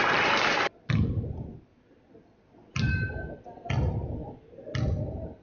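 Loud gym crowd noise cuts off abruptly about a second in, followed by a single thump. Then a basketball is bounced three times on the hardwood floor about a second apart, each bounce a thud with a short ringing ping, as a player dribbles at the free-throw line.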